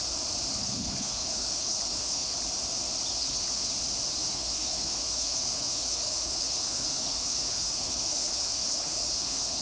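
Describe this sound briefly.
Steady, high-pitched chorus of insects droning without a break.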